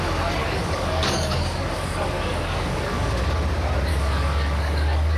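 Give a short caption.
Voices and crowd chatter over a low, steady truck engine idle.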